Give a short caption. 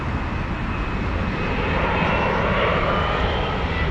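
Boeing 787-9's Rolls-Royce Trent 1000 turbofans on final approach, passing low overhead with gear down: a steady jet rumble with whining tones that slide down in pitch as the plane draws near.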